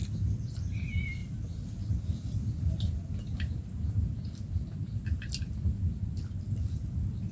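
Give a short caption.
A steady low rumble with a thin, steady high-pitched whine above it. A few light clicks of chopsticks and spoons against metal bowls and plates come through it.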